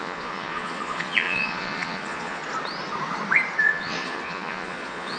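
Wild birds calling: several short rising chirps and a couple of longer whistled notes, over a faint steady background hiss.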